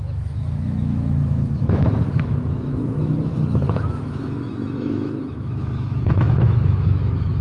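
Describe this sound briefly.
Aerial fireworks shells bursting.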